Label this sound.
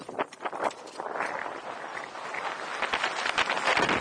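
footsteps and wind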